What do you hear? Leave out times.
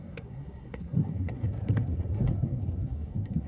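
Car engine and tyre noise heard from inside the cabin at low speed, with frequent light rattling clicks.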